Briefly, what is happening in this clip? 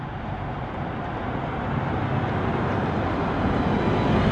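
Single-deck city buses driving past one after another, the engine and tyre noise rising and falling as each goes by. The loudest pass.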